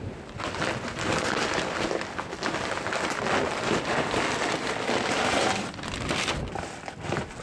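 Crinkling and rustling of packaging, with scattered light knocks and clicks, as items are handled on a shelf and a padded mailer envelope is picked up.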